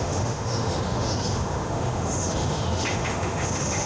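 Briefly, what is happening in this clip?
Outdoor ambience recorded by a smartphone's camera microphone: birds chirping on and off over a steady low background noise.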